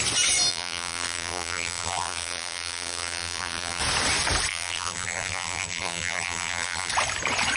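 Alligator crawling over leaf litter and mud into shallow water at a pond's edge: faint scattered crackling and rustling with soft sloshing.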